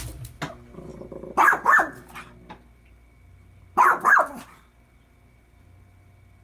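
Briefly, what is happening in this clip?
A chihuahua barking at a washing machine.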